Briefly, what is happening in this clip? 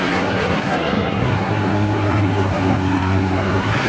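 Monster truck engine running loud at fairly steady revs.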